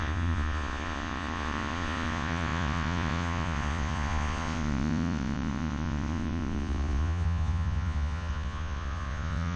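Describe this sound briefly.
Heavy show trucks' diesel engines rumbling as they drive slowly past.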